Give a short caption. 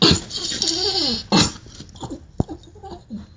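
Chihuahua growling from inside a plastic pet carrier.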